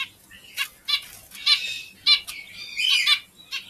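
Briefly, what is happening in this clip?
Zebra finches calling.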